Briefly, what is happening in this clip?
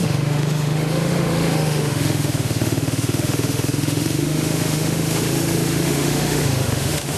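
Quad bike (ATV) engine running as it is ridden over leaf-covered ground.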